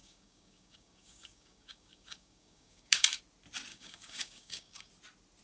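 Small handling clicks and taps at a workbench as thin super glue is applied to a laser-cut wagon frame: a few faint ticks, then two sharp clicks a little over halfway, followed by a quick run of lighter clicks and taps.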